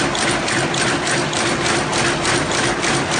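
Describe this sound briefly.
Industrial power looms weaving, a loud, fast and even clatter of the loom's repeated strokes.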